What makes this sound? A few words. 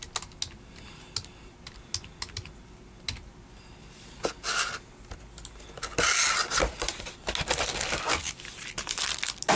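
card pack wrapper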